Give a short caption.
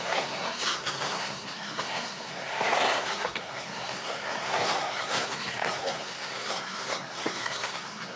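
Dry leaf litter rustling and crunching in uneven bursts as long-tailed macaques scuffle and wrestle on it.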